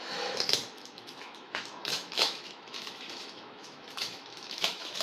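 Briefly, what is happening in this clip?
A small cardboard mobile-phone box being opened by hand: irregular scraping, rustling and sharp clicks of the paperboard as the flap is worked open and the box is turned over.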